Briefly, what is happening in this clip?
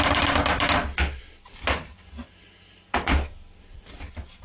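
Wooden jig parts being handled in a workshop: a string of sharp wooden knocks.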